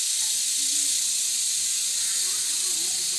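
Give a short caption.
A steady high hiss at an even level.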